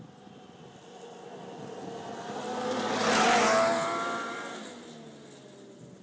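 Yamaha snowmobile approaching at speed, passing close by just after three seconds in and fading away, its engine pitch dropping as it goes past.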